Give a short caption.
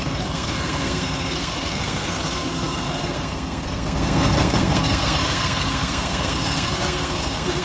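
Homemade bandsaw mill running and ripping boards of old teak: the machine's motor runs steadily under the hiss of the band blade cutting wood. The cutting noise eases off briefly several times as one pass ends and the next board is fed in.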